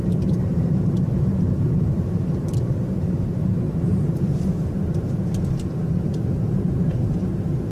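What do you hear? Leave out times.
A car driving, heard from inside the cabin: a steady low rumble of engine and tyres on the road.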